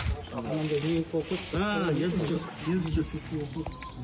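A man talking, his words not made out, with a short rush of noise right at the start.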